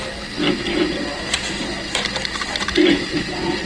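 Light handling of a small die-cast toy car on a wooden table: a few faint clicks and a low murmur, as the car is turned around.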